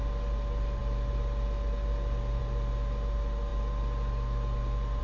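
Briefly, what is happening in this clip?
Desktop PC running with its case open, led by the very loud stock Intel boxed CPU cooler fan: a steady fan hum with a whine.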